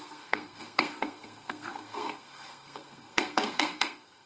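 A spatula scraping and knocking against a metal kadai as onion masala is stirred and fried, irregular knocks with a quick run of several more near the end.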